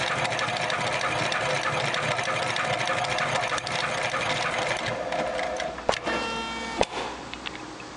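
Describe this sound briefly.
Cowboy 71008R automatic heavy-duty sewing machine stitching through thick twisted rope, running with a rapid, even clatter of the needle.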